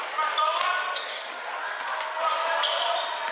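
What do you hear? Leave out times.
Basketball being dribbled and bounced on a hardwood sports-hall court, with many voices talking and calling in the background, echoing in the large hall.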